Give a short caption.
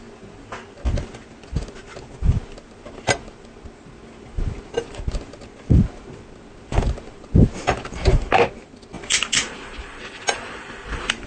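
Hands working at a bench: scattered light clicks, taps and knocks of small parts and wood.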